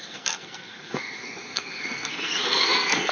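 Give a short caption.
Brushless electric motor of a Traxxas Stampede 4x4 VXL radio-controlled truck whining.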